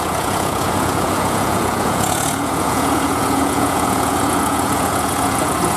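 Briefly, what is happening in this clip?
Diesel tractor engines running steadily under load as the tractors churn through deep mud.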